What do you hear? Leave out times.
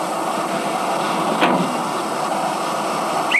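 Steam hissing steadily from a 15-inch gauge miniature steam locomotive.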